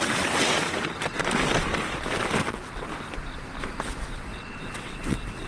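Crinkly rustling and crackling of a nylon sleeping pad being handled and shifted, loudest in the first two and a half seconds and then softer. A thin steady insect tone comes in near the end.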